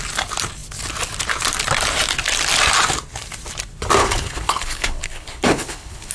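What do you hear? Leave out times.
Foil wrappers of Finest Flashback baseball card packs crinkling and tearing as the packs are handled and ripped open, in irregular bursts.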